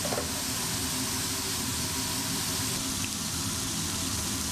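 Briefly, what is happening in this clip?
Beef burger patties sizzling steadily on a flat-top griddle, over a constant low machine hum.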